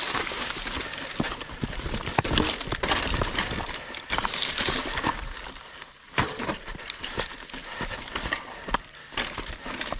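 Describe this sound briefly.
Mountain bike riding down rocky singletrack: tyres crunching over rock and dirt, with many sharp clicks and knocks from the bike rattling over the rough ground. Bushes brush and scrape against the handlebars and rider.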